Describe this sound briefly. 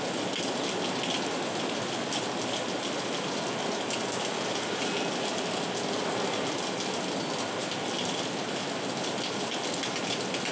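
Heavy rain falling steadily: a dense, even hiss with many sharp drop hits scattered through it.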